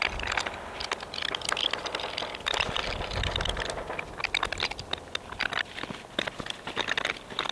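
Irregular crinkling and rustling with many small clicks: thread tape being wrapped onto the threads of a pipe fitting, and the fitting handled in gloved hands.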